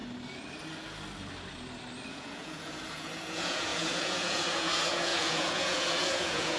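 Unlimited super stock pulling tractor engine running hooked to the sled, then going to full throttle about three seconds in as the tractor launches into its pull, much louder and steady from then on.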